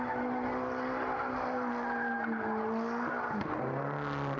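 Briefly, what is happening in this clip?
Anti-lag-equipped Mitsubishi Lancer Evo's turbocharged four-cylinder engine held at high revs while the car spins doughnuts, with tyres squealing.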